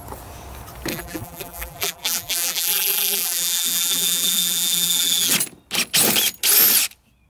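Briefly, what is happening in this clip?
Cordless drill boring into the top of the boat.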